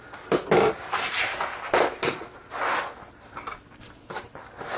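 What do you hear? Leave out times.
Hands rubbing and creasing a large sheet of heavyweight gessoed watercolour paper, the stiff sheet rustling irregularly as it is pressed, lifted and flexed.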